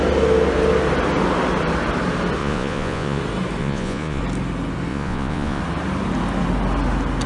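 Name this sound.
road traffic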